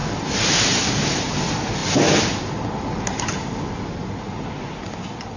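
Tweezers pulling sewing thread out of a coverstitch seam on fabric, the stitch loops unravelling: a faint rustle over a steady hiss, with one short, sharp rustle about two seconds in and a few faint ticks near the end.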